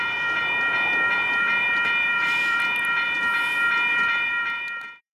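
Ambient sound beside a stopped freight train: a steady high whine of several tones over an even rushing hiss. It cuts off abruptly about five seconds in.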